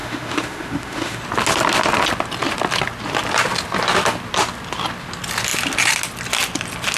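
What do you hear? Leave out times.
Foil Lay's potato chip bag crinkling as a hand reaches in, mixed with crisp chips crunching as they are chewed, heard close up through a clip-on lavalier microphone.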